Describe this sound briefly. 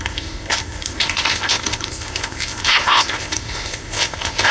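Sterile IV tubing package being peeled open and handled.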